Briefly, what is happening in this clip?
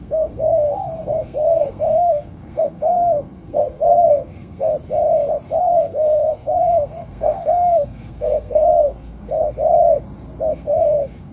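Spotted doves cooing.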